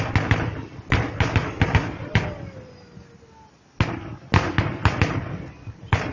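Fireworks going off in rapid volleys of sharp bangs. There is a lull of about a second and a half near the middle, then another volley.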